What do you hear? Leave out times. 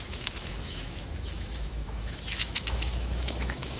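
Cats crunching dry kibble: faint, crisp chewing clicks.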